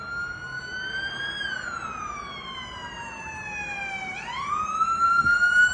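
Police car siren wailing: the pitch rises, falls slowly, then sweeps back up about two-thirds of the way through and holds high, growing louder near the end.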